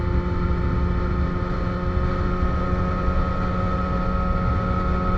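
Motorcycle engine running at a steady cruise, with the steady drone of wind and road rumble on the bike-mounted camera.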